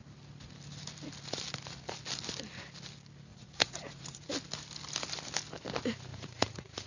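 Handling noise from a phone's microphone being moved and covered: rustling and scraping with scattered sharp clicks and knocks, the sharpest about three and a half seconds in, over a faint low hum.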